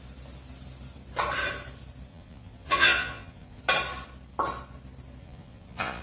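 Spoon scraping fried chorizo and sausage out of a frying pan onto a plate: five short scrapes, about a second apart.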